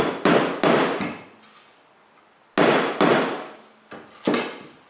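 Plywood test pieces knocking together as a finger joint is tried and will not go together: about ten sharp wooden knocks in uneven groups, each ringing briefly.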